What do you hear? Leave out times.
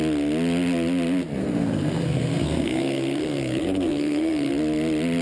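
Motocross bike engine heard from on board at racing speed, its revs rising and falling continually as the rider works the throttle and shifts through the gears, with a few brief dips where the throttle shuts off.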